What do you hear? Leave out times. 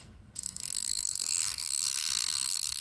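Handmade aluminium fly reel's click-and-pawl check buzzing as the spool is spun by hand, in four runs with short pauses.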